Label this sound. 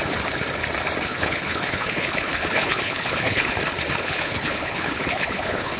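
irrigation water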